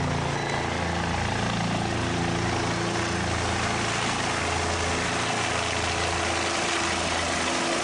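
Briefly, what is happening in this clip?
Helicopter flying in low overhead and descending to land, its rotor and turbine engine making a loud, steady whir.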